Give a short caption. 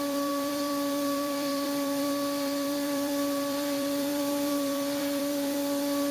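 CNC milling spindle at 17,000 rpm driving an ISCAR Chatter Free D4 end mill through C45 steel at 9.8 mm depth of cut: a steady whine over a hiss of cutting.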